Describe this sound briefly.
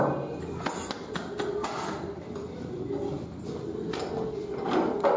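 Kitchen handling sounds while making chapati: a wooden rolling pin knocking on a wooden rolling board, and metal tongs clinking against a tawa. There are several sharp knocks and clinks.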